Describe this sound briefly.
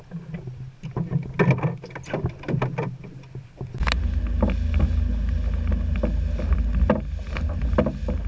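Small boat running over open sea: a loud, steady low wind rumble on the camera's microphone.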